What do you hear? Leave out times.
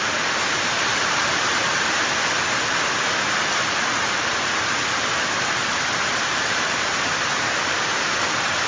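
Heavy rain pouring down steadily, with runoff water streaming off a roof edge and down a concrete wall.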